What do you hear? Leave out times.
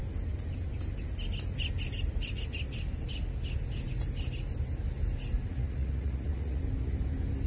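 An insect, cricket-like, keeps up one steady high-pitched note over a low rumble.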